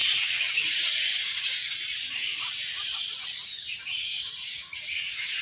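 Dense, steady high-pitched chorus from the tree canopy, typical of cicadas or other insects, with no distinct calls standing out. It dips slightly in level about four and a half seconds in.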